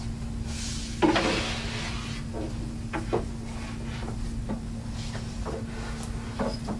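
Hardwood loft-bed rails and slats knocking and clunking as they are set onto the frame's tongues. A scrape and a loud wooden clunk come about one and a half seconds in, followed by a few lighter knocks.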